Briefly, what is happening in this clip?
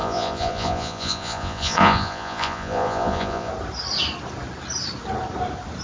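A knife and hands working a raw whole lamb carcass on a metal tray: scattered sharp knocks and clicks.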